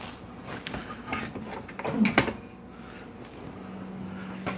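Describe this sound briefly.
A few sharp clicks and knocks of tools and metal parts being handled on a workbench.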